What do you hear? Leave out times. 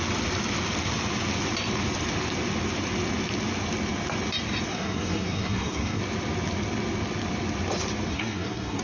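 Fish pakora frying in hot oil with a steady sizzle, while a metal utensil clinks against the pan at irregular moments.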